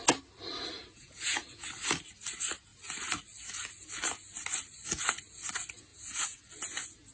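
Trading cards being moved one at a time through a hand-held stack, a faint card-on-card slide or tap about every half second.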